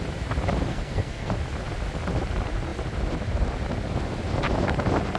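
Strong wind buffeting the microphone in a steady low rumble, over a stormy sea's waves breaking on the sandy shore.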